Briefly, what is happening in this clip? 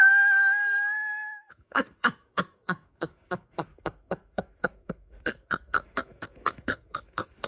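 A person's voice making non-speech sounds.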